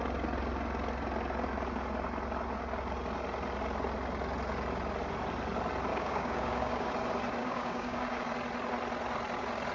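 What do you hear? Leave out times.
Helicopter running.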